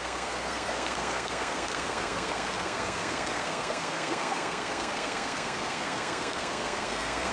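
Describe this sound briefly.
Shallow, fast mountain river running over a stony bed: a steady rush of water.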